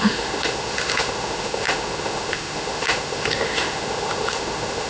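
A few faint, scattered light clicks and taps, about one a second, from objects being handled on a work surface.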